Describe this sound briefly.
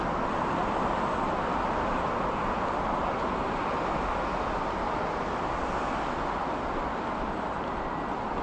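Steady road traffic on a wide multi-lane city avenue: a continuous rush of tyres and engines from passing cars and vans.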